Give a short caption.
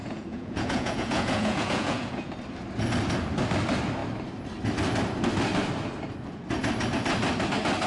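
Norfolk Southern double-stack intermodal freight train passing close by.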